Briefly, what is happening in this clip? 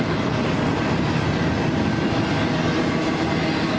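Double-stack intermodal container cars of a freight train rolling past close by, a loud, steady noise of steel wheels running over the rails.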